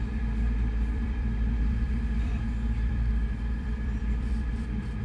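Sportfishing boat's engines running steadily, a low drone with a steady whine in it, over the rush of wind and churning water.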